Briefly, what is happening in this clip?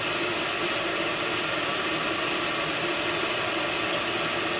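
Beckett oil burner firing on diesel with its flame established: motor, blower and burning spray give a steady rushing hiss over a constant low hum.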